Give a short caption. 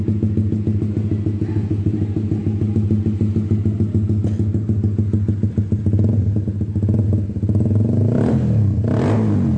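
Honda CBR150R's single-cylinder four-stroke engine idling through an Austin Racing aftermarket exhaust.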